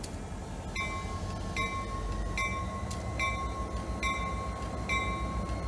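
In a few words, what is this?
locomotive bell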